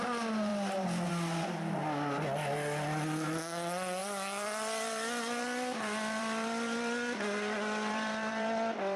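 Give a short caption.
Single-seater racing car engines at high revs, one car after another, each note climbing through a gear and dropping in steps at the upshifts.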